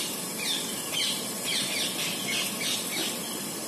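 A bird calling a run of short falling chirps, two or three a second, over the faint hiss of food frying in a lidded pan.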